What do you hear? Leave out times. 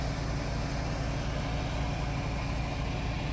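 Fire trucks' diesel engines idling steadily.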